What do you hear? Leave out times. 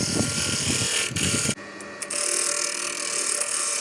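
Wood lathe spinning a glued-up segmented wooden blank while a hand-held turning tool cuts into it: a loud rasping scrape in several stretches over a steady motor hum.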